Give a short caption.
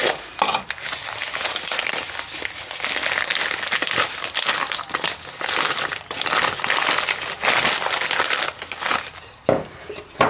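Clear plastic bag crinkling and rustling as it is handled and pulled open around a metal part. A few sharp knocks come through it.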